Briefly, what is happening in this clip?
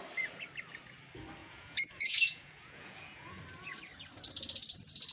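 Rosy-faced lovebird calling.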